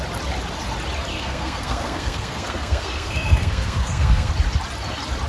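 Shallow creek running over rocks: a steady, even trickle of water. A low rumble swells for a couple of seconds about halfway through.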